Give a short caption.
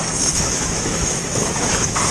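Snowmobile running along a snow trail, a steady low engine rumble mixed with hissing rush and wind buffeting the microphone.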